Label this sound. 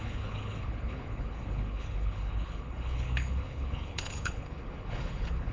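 engine parts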